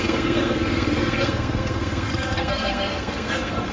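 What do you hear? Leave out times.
Street traffic on a narrow market street: car and motorbike engines passing close by over a steady low rumble.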